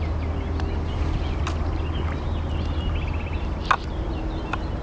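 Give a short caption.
Large pike thrashing and splashing at the surface of shallow water while being played in.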